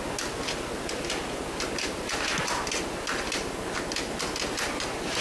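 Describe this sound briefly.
Payphone keypad buttons pressed again and again.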